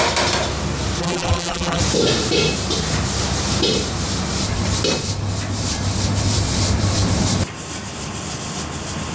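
A steel ladle scraping and stirring fried rice in a wok as it is tossed over a gas burner, with several sharp knocks of ladle on wok in the first half. A steady rush of burner and kitchen noise sits underneath and drops suddenly about three-quarters of the way through.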